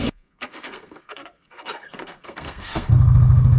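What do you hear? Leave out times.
Chainsaw cutting through the wooden posts of a barn frame.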